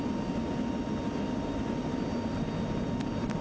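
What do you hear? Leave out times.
Steady drone of a KC-130 tanker's turboprop engines and propellers with rushing airflow, heard from inside the aircraft, with a constant thin whine over it.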